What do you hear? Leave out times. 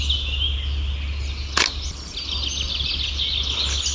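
Several small songbirds singing at once, a busy chorus of high twitters and trills.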